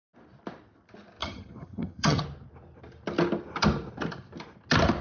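An interior door being handled, with a series of knocks and thuds. The loudest come about two seconds in and just before the end.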